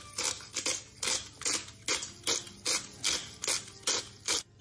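Pepper mill grinding mixed peppercorns: a rapid, even run of crunching clicks, about two and a half a second, as the mill is twisted, stopping shortly before the end.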